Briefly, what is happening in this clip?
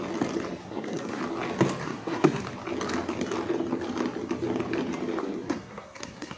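Plastic spoon stirring a runny chocolate pudding mixture round a metal pan, scraping and swishing against the bottom and sides, with a few sharper knocks of the spoon on the pan.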